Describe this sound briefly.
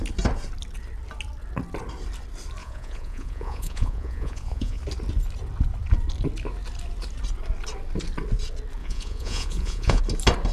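Fingers mixing rice and egg-curry gravy and scraping it up off stainless steel plates, with close-miked wet chewing: a continuous run of small, irregular clicks and scrapes.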